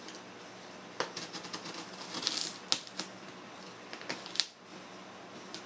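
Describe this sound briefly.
Packing tape and paper labels being picked at and peeled off a cardboard box: scattered scratchy crackles and sharp clicks.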